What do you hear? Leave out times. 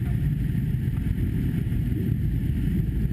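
Sport motorcycle's engine running at low revs, picked up close by a camera mounted on the bike, as the bike rolls slowly out of the garage and down the pit lane.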